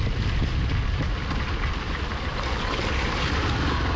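Motorcycle riding on a rain-soaked road, heard through a waterproof-housed action camera: a steady rush of wind and road noise with the bike's engine underneath.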